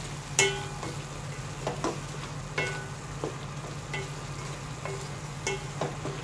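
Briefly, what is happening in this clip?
Wooden spatula stirring chicken and shrimp in a stainless-steel wok, with irregular knocks and scrapes against the metal over a faint frying sizzle and a steady low hum.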